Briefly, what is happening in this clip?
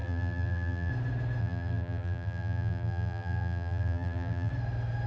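V8 engine of a Late Model stock car heard from inside the cockpit, running at a steady, unchanging pitch with a loud low drone.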